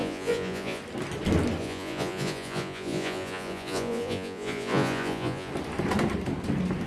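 Soroban (Japanese abacus) beads flicked rapidly by fingers, a fast, irregular run of small clicks during a multiplication calculation.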